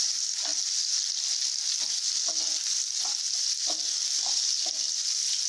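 Nendran banana slices sizzling in hot ghee in a frying pan, with a steady frying hiss. A spatula scrapes and taps against the pan a little more than once a second as the slices are stirred.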